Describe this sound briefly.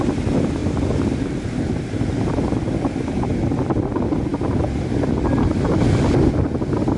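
Strong wind buffeting the microphone in a steady low rumble, with waves breaking on the shore underneath.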